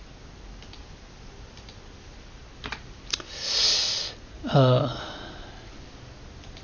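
A few faint computer mouse clicks, then a breathy exhale about three and a half seconds in and a short voiced 'mm' just after it.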